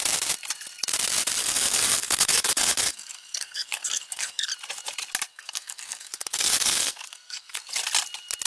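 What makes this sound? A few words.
arc welder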